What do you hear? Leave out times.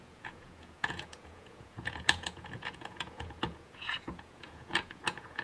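Small irregular clicks and scrapes as hands assemble a rod-wrapping thread-spool holder: a plastic-flanged spool, spring, washer and wing nut fitted onto a bolt over a wooden bench board.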